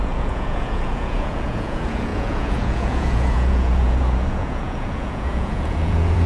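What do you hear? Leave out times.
Road traffic running along a busy city street.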